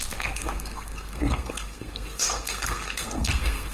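Wet, sticky eating sounds from fufu and slimy ogbono-okra soup eaten by hand: a quick run of smacks, clicks and squelches from mouths, fingers and food.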